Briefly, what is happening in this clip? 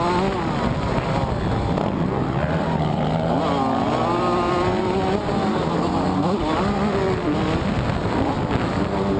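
TM MX 125 two-stroke motocross bike's engine revving hard, its pitch climbing and dropping again and again with the throttle and gear changes as it is ridden around a dirt track, heard close up from on board.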